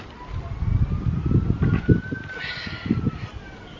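Gusty wind buffeting the microphone in uneven low rumbles, with a faint, long high tone slowly rising in pitch behind it.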